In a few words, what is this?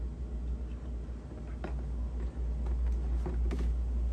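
water drain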